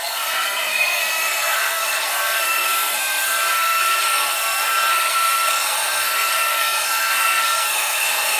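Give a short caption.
Handheld electric heat gun switched on.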